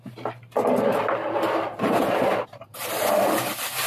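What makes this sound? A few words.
plastic bag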